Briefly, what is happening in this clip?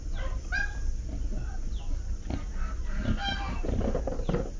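A flock of poultry calling: scattered short squawks and honking cries, a few overlapping, over a low steady hum.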